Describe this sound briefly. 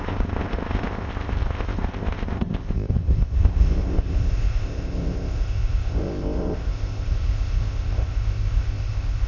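Large radio-controlled AS350 scale helicopter heard from a camera mounted on it: its motor and rotor run with a steady low hum and whine.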